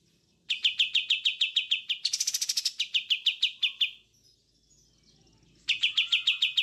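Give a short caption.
Kapas tembak bulbul singing in repeated fast rattling trills.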